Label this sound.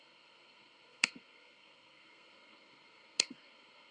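laptop clicks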